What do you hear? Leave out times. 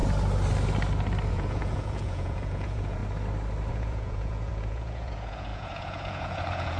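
Tucker Sno-Cat tracked snow vehicle driving through snow.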